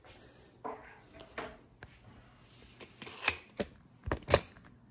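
Handling noise from a smartphone held in the hand: a scatter of sharp taps and knocks as fingers grip and touch the phone, the loudest about three and a half and four and a half seconds in.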